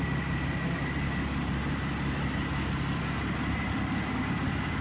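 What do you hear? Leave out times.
Supercharged 750 cubic inch Ranger V-12 aircraft engine idling steadily through open individual header pipes, with a steady high whine over the engine.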